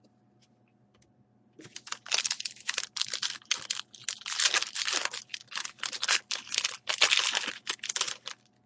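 Foil wrapper of a hockey card pack being torn open and crinkled by hand: a dense run of crackling and tearing that starts about one and a half seconds in and stops shortly before the end.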